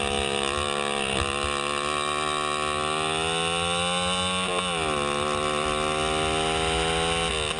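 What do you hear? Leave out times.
Racing kart's engine at racing speed, heard close from on board. Its pitch climbs slowly along each straight and drops sharply as the driver lifts off for each corner, several times over.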